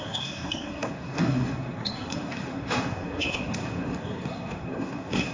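A basketball bouncing and striking hard on an outdoor court: a scatter of sharp thuds, the loudest about five seconds in, mixed with short high squeaks.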